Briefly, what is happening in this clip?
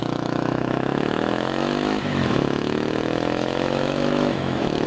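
Motorcycle riding at road speed: loud, steady wind rush mixed with the engine running.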